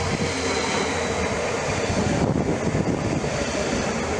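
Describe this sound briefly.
Stadler FLIRT electric multiple unit passing close by: a rumble of wheels on rails with a steady high whine, growing louder as it approaches and fading as it goes.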